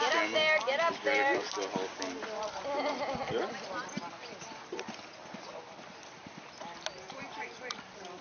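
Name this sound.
horse hooves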